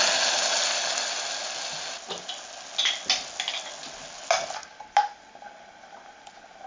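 Water hissing and sizzling as it hits a hot stainless steel saucepan of fried onion and garlic, fading away over the first few seconds. Then a few sharp clicks of a metal spoon against the pan as miso paste is added.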